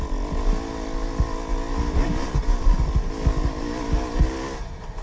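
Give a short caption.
KTM 300 XC-W two-stroke single-cylinder dirt bike engine being ridden, revving up and down in repeated surges.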